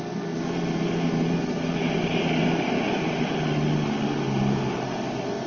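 Four turboprop engines of a DC-130 Hercules drone carrier droning through a takeoff and climb-out. The sound swells to its loudest in the middle and eases off near the end as the aircraft passes.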